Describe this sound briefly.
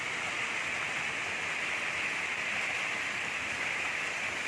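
Steady rushing and splashing of a small waterfall, its water sheeting down a sloping rock face close to the microphone.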